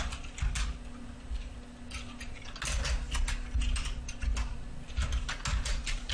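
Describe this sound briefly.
Typing on a computer keyboard: quick, irregular keystroke clicks while code is entered in an editor. A short steady tone.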